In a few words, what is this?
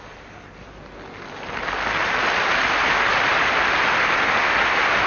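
crowd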